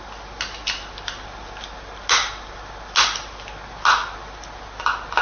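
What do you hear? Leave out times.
Sharp plastic clicks and taps from a small screwdriver prying at the cover of a battery-powered LED string light's plastic battery box.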